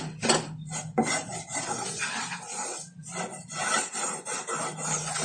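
Wooden spatula scraping and stirring a crumbly mixture of roasted besan and milk powder around a kadai, a run of irregular rasping strokes.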